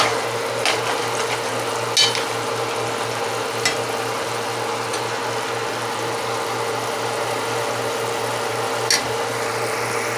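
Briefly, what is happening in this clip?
Pot of curry goat simmering on a gas stove under a steady mechanical hum.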